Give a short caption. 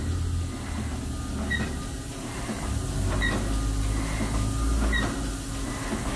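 Industrial thermoforming machine running: a steady low rumble and hiss.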